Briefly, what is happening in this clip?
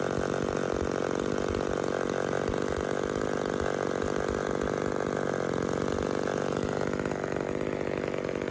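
McCulloch MAC 10-10 two-stroke chainsaw idling steadily on its own.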